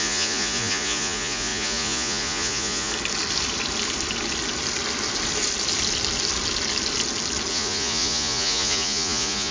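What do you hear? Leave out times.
Pink snapper fillets sizzling in a small frying pan over a canister gas stove: a steady frying hiss full of fine crackles.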